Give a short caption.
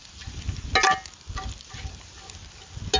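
Steel cleaver blade knocking and scraping against a cast-iron pan while diced bacon and onion are pushed around.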